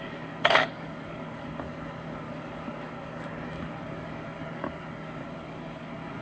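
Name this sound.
object knock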